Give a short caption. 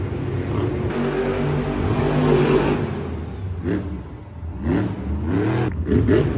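Monster truck engines, supercharged V8s, revving hard and dropping back again and again as the trucks drive the arena track and hit ramps.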